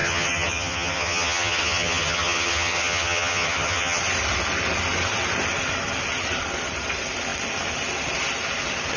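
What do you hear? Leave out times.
Chopped ponnaganti (dwarf copperleaf) greens frying in hot oil in a kadai, a steady sizzle as they are stirred with a spatula.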